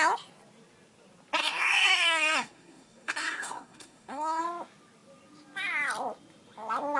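Domestic cat meowing repeatedly, about six separate meows, the second one the longest at about a second.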